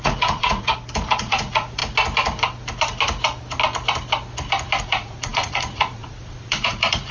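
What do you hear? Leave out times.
Keys of a Commodore PET business keyboard being pressed one after another in quick runs of clicks, with short pauses between the runs, as each key is tried in turn to test it.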